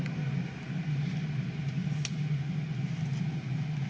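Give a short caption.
Steady low hum of an engine running, with a few faint clicks scattered through it.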